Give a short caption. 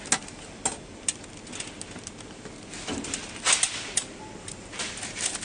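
Supermarket ambience: a steady low hum with scattered clicks, rattles and clatter of goods being handled.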